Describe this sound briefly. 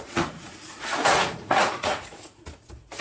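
Unpacking: a cardboard box and plastic bags of small construction parts being handled and rummaged through, a run of irregular rustles, scrapes and knocks.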